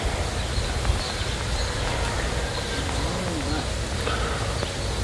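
Outdoor background ambience: a low steady rumble with faint distant voices.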